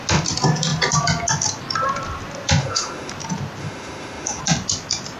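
Computer keyboard typing: a quick run of faint keystrokes, then a short pause and a few more keys near the end.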